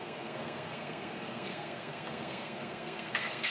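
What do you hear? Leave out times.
Irregular metallic knocks, clanks and clinks as steel tube sections and clamps are handled and knocked into position for welding, over a steady background hum.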